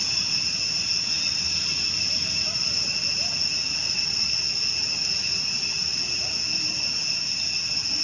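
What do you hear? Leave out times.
Insects droning in the trees: a continuous high whine held at a few steady pitches, over a faint low rumble.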